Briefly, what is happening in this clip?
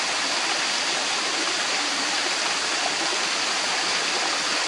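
Small waterfall spilling down a rock ledge.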